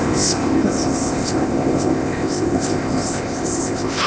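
Marker pen drawing on a whiteboard: a string of short, faint scratching strokes as boxes are drawn.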